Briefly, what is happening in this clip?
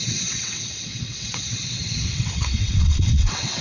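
Handling knocks around a camp pot and a Coleman canister stove.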